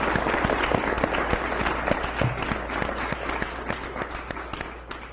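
Audience applauding, dense clapping that thins out and fades away over the last couple of seconds.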